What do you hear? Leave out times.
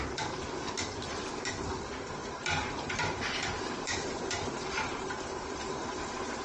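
Sliced onions cooking in oil in a stainless steel stockpot, with a steady sizzle.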